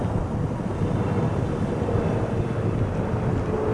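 Boeing 777-300 jet airliner passing low overhead, its twin jet engines giving a loud steady rumble, with a faint whine that drops slightly in pitch near the end.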